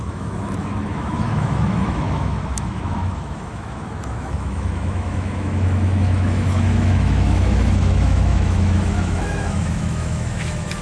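A passing motor vehicle's engine rumble swells and fades twice, louder the second time, over a faint hiss. There are a few light ticks and one sharper click near the end.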